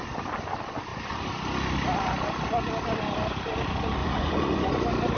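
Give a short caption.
Steady rumble of a motorcycle ride on a paved road, engine and wind noise on the microphone.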